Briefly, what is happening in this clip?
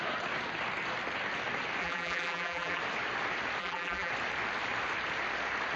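Studio audience applauding a comedian's punchline, a steady, dense clapping.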